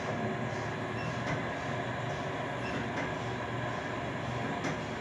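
KONE elevator car travelling upward, heard from inside the car: a steady rumble and hum of the moving car with a couple of faint clicks.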